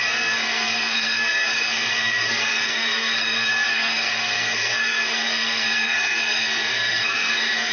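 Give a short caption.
CroMachine SoldBlock CNC mill cutting aluminium flat bar with a 14 mm end mill: a steady, loud machining whine made of several high tones from the spindle and cutter.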